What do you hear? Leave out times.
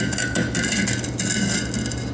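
Rim of an upside-down cocktail glass twisted in coarse red-tinted sugar on a china plate. A light clink as the glass touches the plate.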